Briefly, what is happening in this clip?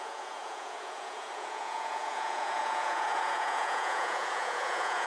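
Bissell ProHeat Advanced upright carpet cleaner running as it is pushed over the carpet.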